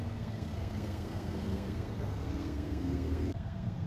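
A motor engine running with a steady low rumble, its pitch rising a little about three seconds in.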